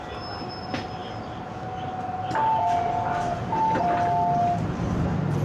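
MTR M-Train subway car running into a station, with a steady whine over the running noise. About two seconds in, the car's on-board chime sounds a falling two-note signal twice.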